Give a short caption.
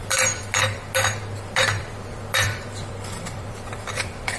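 Kitchen clatter of a steel plate, dishes and a plastic container being handled as biscuits are set out.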